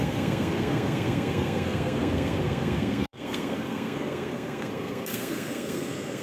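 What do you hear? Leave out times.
RER A double-deck commuter train pulling into an underground station: a loud, steady rumble of wheels and running gear, with a faint whine falling in pitch.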